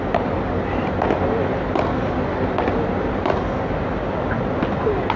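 Padel rally: the ball is struck back and forth with solid padel rackets and bounces on the court and walls, giving six sharp pocks at uneven gaps of about a second.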